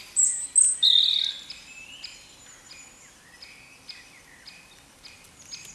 Lasne, Belgique - In the woods
Recording of the birds into the urban woods of Belgium. The reality is that there's no real forest in Belgium, it's only trees, grass, leaves : in a nutshell, these objects scattered in an extremely urbanized landfield. Because of this pressure, pollution is considerable : the cars, the trains, but also and especially the intolerable airplanes. It's interesting to record the Belgian forest, as a sonic testimony of aggression on the natural environment. This explains why this sound is called "the woods" rather than "the forest".
Birds are the European Robin, the Great Spotted Woodpecker, and the regular chip-chip-chip-chip are very young Great Spotted Woodpecker. At the back, European Green Woodpecker. Also the sometimes "teetooteedoodzzii" are Short-toed Treecreeper.
Lasne, Belgium, 21 May 2017, 17:00